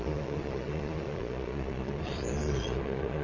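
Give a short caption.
Semi-truck diesel engine idling steadily, heard from inside the cab.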